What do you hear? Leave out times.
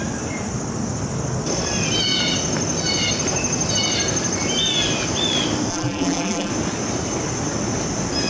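Crickets and other insects trilling steadily in a chorus.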